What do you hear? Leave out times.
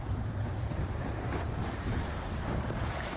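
Small sea waves breaking and washing in over the shore and against the sea-wall steps in a continuous rushing wash, with wind on the microphone.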